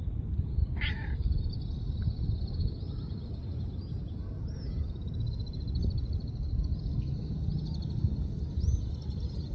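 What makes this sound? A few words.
cat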